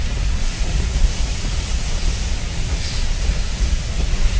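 Steady noise of a car driving through heavy rain, heard from inside the cabin: a low rumble from the road with an even hiss of rain and tyres on the wet road, swelling briefly a little past halfway.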